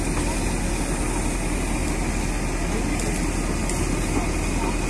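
Fire engine pumping water through a hose: the pump engine runs steadily under a constant rushing hiss of the water jet.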